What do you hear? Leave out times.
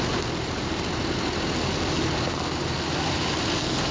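A line of modern diesel farm tractors driving slowly past one after another, their engines running steadily.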